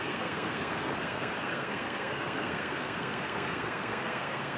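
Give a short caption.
Steady rushing of a small waterfall and creek cascading over rocks into a pool.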